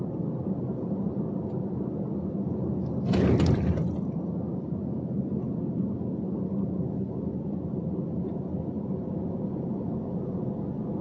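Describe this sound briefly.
A dump truck's engine and road noise as it drives along, a steady drone.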